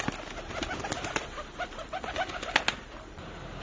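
Domestic Van pigeons cooing in short repeated calls, with a few sharp clicks among them.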